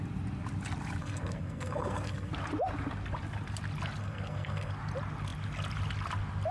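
Hands sloshing and groping in shallow muddy water, with small splashes, drips and plops; the loudest plop comes about three seconds in. A low steady hum runs underneath.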